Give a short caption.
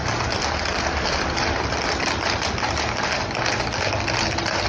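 Shod hooves of a troop of cavalry horses clattering on an asphalt road as they pass: a dense, irregular stream of clicks over a steady low rumble.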